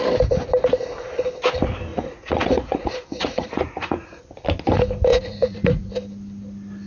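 Fluorescent tube starting on a conventional magnetic ballast with a glow starter: irregular clicking and ticking for about five seconds while it tries to strike. Then the tube lights and a steady low mains hum from the ballast sets in.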